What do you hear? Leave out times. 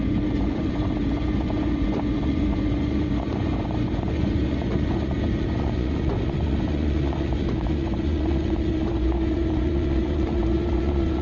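Car engine and road noise heard from inside the cabin while driving on a wet road: a steady low rumble with the engine's hum climbing slowly in pitch as the car gathers speed, over the hiss of tyres on wet tarmac.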